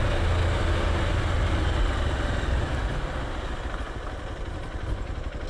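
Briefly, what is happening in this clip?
Motorcycle engine running while riding.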